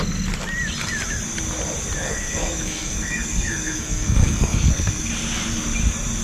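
Night forest sounds: insects chirring on one steady high note, with two pairs of short chirping calls from an animal, and a few low thuds and rustles about two-thirds of the way through.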